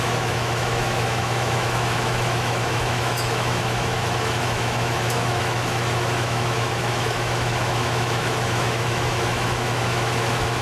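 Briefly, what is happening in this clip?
Steady mechanical hum with a strong low drone and even fan-like air noise: the portable 12 V compressor fridge/freezer's compressor and cooling fan running.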